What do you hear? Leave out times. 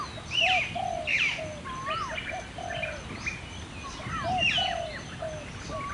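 Birds calling: short low calls repeated in twos and threes, with higher rising chirps above them. Underneath is a faint, high, rapidly pulsing tone.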